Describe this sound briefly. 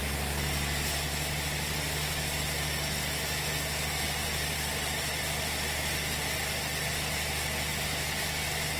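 Band sawmill running, its blade sawing lengthwise through a large teak log, with steady motor hum and cutting noise.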